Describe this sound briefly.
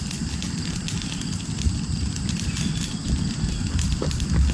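Brush-pile fire crackling and popping, over a low rumble of wind on the microphone.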